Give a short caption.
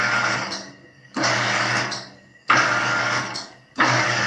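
Laguna 25-inch planer's motorised table-lift drive running steadily as the table travels to a 6-inch preset.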